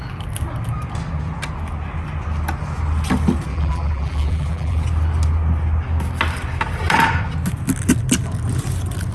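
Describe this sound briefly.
Knife cutting into raw potatoes on a tabletop: a series of short knocks, clicks and scrapes as the blade and the rose cuttings are handled, over a faint low rumble.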